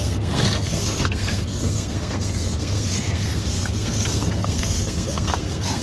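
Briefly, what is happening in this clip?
Close rustling and rubbing against the microphone, a dense scratchy hiss full of fine crackles, over a low steady hum.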